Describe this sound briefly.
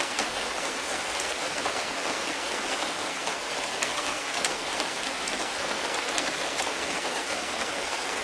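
Heavy rain falling steadily, a dense even hiss with single drop hits ticking through it.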